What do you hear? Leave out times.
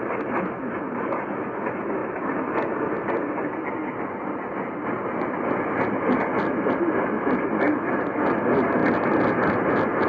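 Radio receiver static: a steady hiss cut off above about 3 kHz, scattered with crackling clicks, from a weak, distant signal being sought.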